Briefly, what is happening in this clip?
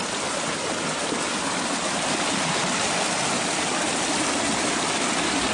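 A creek rushing and splashing down a narrow channel in granite rock.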